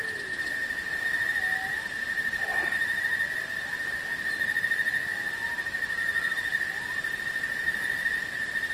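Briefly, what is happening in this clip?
Nature ambience: insects trilling in one steady high pitch, with a few faint wavering bird-like calls.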